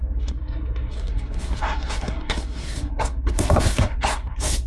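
Packaging rustling and crinkling as items are handled and unpacked, in short irregular bursts, with a single louder thump about three and a half seconds in, over a steady low hum.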